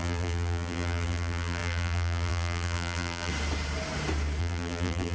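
Passenger train of air-conditioned second-class sleeper coaches rolling past along the platform: a steady, loud low rumble of wheels on the track, dipping briefly twice.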